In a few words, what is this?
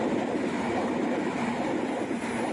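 train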